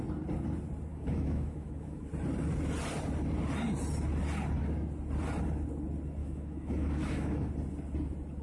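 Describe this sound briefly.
Car cabin noise while driving: a steady low engine and tyre rumble, with a few brief whooshes of oncoming vehicles passing.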